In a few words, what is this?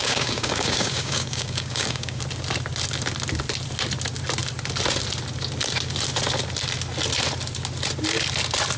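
plastic wrap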